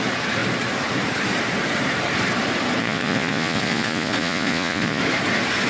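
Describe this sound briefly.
A 5-inch gauge live-steam model of a BR Britannia-class Pacific locomotive running along the track, heard close up from behind its tender: a steady, fast run of exhaust beats and wheel-on-rail noise.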